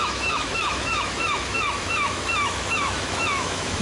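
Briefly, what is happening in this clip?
A gull calling.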